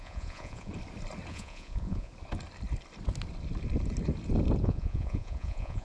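Wind buffeting the microphone, an uneven low rumble that grows louder for a couple of seconds past the middle, with a few light clicks or knocks.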